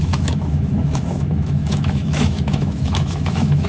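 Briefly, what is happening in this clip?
Origami paper being folded and creased by hand: irregular small crackles, taps and rustles of paper, over a steady low hum.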